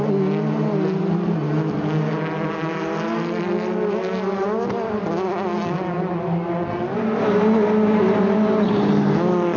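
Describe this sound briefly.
Peugeot 208 T16 R5 rally car's turbocharged 1.6-litre four-cylinder engine revving hard, its pitch rising and falling again and again through gear changes as it is driven flat out.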